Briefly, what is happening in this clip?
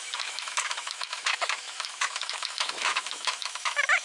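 Chef's knife cutting carrots and beetroot on a wooden cutting board.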